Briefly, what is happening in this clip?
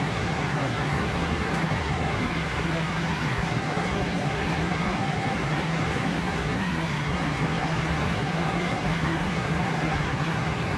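Boeing 777-300ER cabin noise in cruise: the steady drone of airflow and engines, with a strong low hum and fainter higher steady tones.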